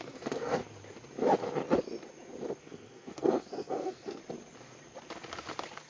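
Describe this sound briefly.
Silverback eastern lowland gorilla tearing apart and chewing a banana plant's stem for the pith inside.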